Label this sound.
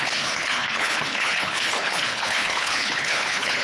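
applause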